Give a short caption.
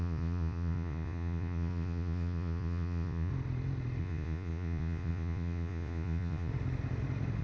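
BMW S1000R's inline-four engine.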